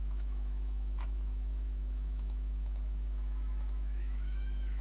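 Computer mouse clicks: several faint quick double ticks, each a press and release, over a steady low electrical hum.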